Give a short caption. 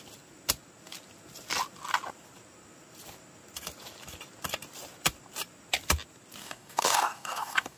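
Irregular sharp knocks, taps and scrapes of work with hand tools.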